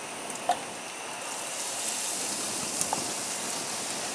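Battered pollock fillet sizzling in hot oil in a frying pan: a steady frying hiss that grows a little stronger after about a second and a half, with a few faint pops.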